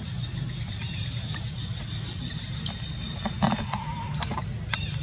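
Outdoor ambience: a steady low rumble under a steady high insect drone, with a few sharp clicks and a short wavering call a little past halfway.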